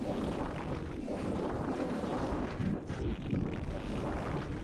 Sound effects > Human sounds and actions
• I selected many burps and farts and I improved the quality of the sound via WaveLab 11's restoration. • I created an enhanced stereo experience by merging one stereo channel with one channel delay, one slightly different only-left audio file and one slightly different only-right audio file • I created one copy 4.5 semitones low-pitched and one copy 6.5 semitones low-pitched. • I used different AutoPan settings per channel in the mergedown. I improved and enriched the file in many mixdowns and I blended variations. It's a typical cesspit death metal intro/outro. ______________________________________________ Please mix diarrhea sounds with knife sounds to create a realistic evisceration sounds.